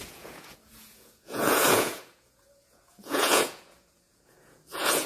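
A young woman sneezing into a tissue held to her nose: a softer burst at the start, then three strong sneezes about a second and a half apart, a sneezing fit from allergic rhinitis.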